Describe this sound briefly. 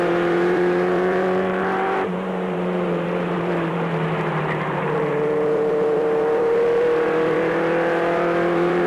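Race truck's engine heard from inside the cab, running hard on a short oval: its pitch climbs steadily along the straights.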